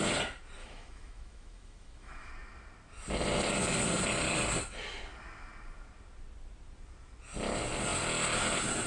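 A person snoring terribly loud: three long snores about four seconds apart, each lasting a second or so, with quieter breathing between them.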